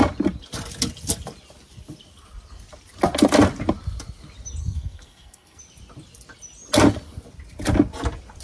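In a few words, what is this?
live well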